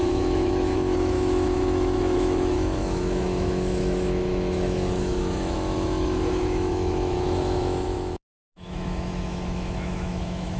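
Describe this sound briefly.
Air compressor running steadily to feed a paint spray gun.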